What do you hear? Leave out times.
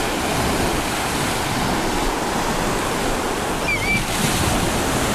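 Ocean surf washing onto the beach, with wind, as a steady wash of noise.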